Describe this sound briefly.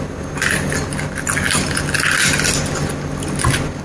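A person chewing food close to a clip-on microphone.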